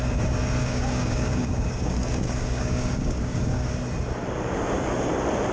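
Scooter engine running steadily at road speed, with wind noise on the microphone. A little over halfway through, the engine hum fades and a rougher wind rush takes over.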